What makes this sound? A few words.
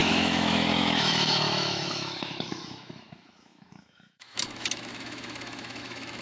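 mini bike engine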